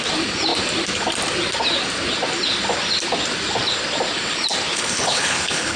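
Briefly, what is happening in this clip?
Chickens clucking on and off, with rustling and light clicks from handling leaf strips and fish as they are tied onto a bamboo drying pole.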